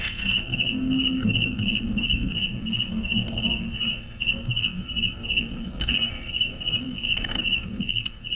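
Cricket chirping in an even, regular rhythm, about three short chirps a second, over a faint low hum; it fades out near the end.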